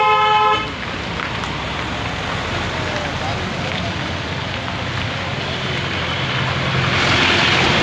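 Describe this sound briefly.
Vehicle horns honking in a stalled traffic queue over steady engine and road noise.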